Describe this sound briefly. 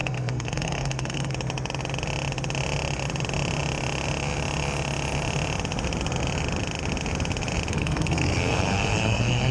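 Onboard sound of a TaG racing kart's two-stroke engine at race pace.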